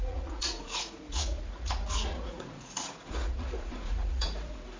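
Biting into and chewing a slice of fresh watermelon close to the microphone: a string of short bite and slurp noises, the sharpest about half a second in.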